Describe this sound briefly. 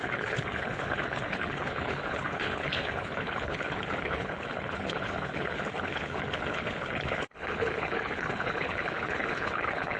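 Roselle-leaf and okra curry boiling hard in a pan, a dense bubbling crackle.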